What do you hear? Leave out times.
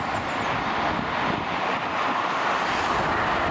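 Dual-carriageway traffic of lorries and cars: a steady rush of tyre and engine noise.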